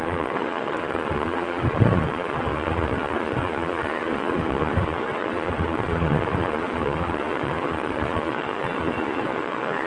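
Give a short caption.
Potato wedges deep-frying in hot oil in an aluminium kadai: a steady sizzle with fine crackling and a few louder knocks.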